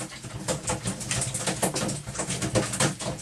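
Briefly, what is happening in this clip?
Boat engine running steadily at idle, a low hum with frequent small knocks and rattles over it.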